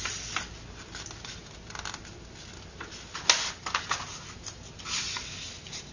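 A sheet of paper being handled, slid and folded in half: irregular rustling and crinkling, with a sharp crackle about three and a half seconds in.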